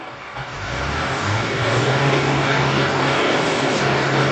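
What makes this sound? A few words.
engine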